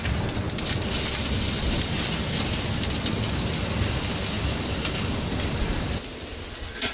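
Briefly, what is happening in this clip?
Food sizzling in hot oil in a pan: a steady frying hiss.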